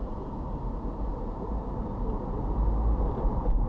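Car driving at low speed, with steady engine and road rumble heard from inside the cabin, growing louder over the last couple of seconds as the car speeds up.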